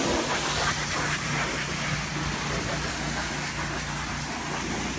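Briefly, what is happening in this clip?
Pressure washer running.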